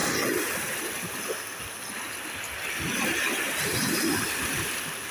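Small sea waves washing in over a pebble shore in shallow water. One wash surges in at the start, then the water keeps lapping and swirling over the stones in smaller splashes.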